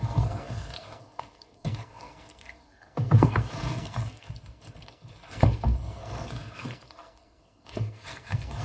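Wooden spatula stirring a thick tomato stew of meat and fish in a pot: irregular wet squelching and sloshing, with a few sharp knocks of the spatula against the pot.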